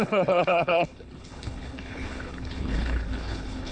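Small fishing ferry's engine running as the boat pulls away from the breakwater, its low rumble swelling about three seconds in. A voice calls out during the first second.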